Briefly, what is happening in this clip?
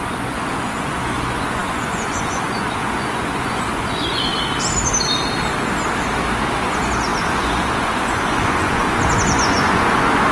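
Steady outdoor background noise with scattered short chirps of small birds.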